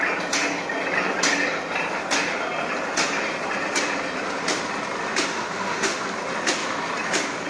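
Automatic paper bag machine running: a steady mechanical clatter of rollers and gears, with a sharp clack repeating a little under once a second that gradually quickens.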